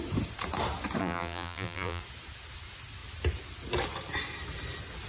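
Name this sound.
knocks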